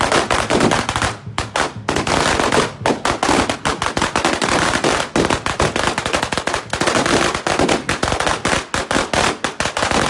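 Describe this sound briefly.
Strings of firecrackers going off in a dense, continuous rapid crackle of bangs.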